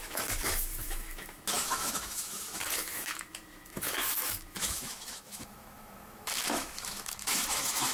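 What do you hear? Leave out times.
Unpacking a cardboard box: packing tape slit with a cutter, cardboard flaps and inserts scraping and rustling, and plastic wrapping crinkling, with scattered knocks as parts are handled.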